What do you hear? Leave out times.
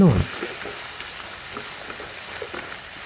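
Ash plantain cubes, onion and green chillies sizzling in a wok, with a steady soft hiss, while a wooden spatula stirs them, giving a few faint scrapes and knocks.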